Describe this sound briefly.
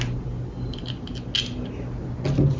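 Small sharp clicks and short rustles of hands handling metal and plastic parts as a paintball marker's selector switch is fitted into its trigger frame.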